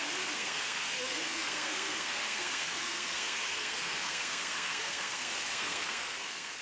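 Storm water pouring in streams through a broken ceiling onto a flooded tiled floor, a steady loud rush that fades out near the end.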